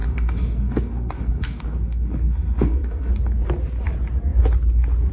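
Footsteps of a person walking, sharp steps at roughly two a second, over a steady low rumble from the handheld phone moving.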